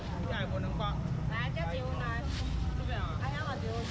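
Indistinct chatter from a crowd of shoppers, several voices overlapping, over a steady low rumble.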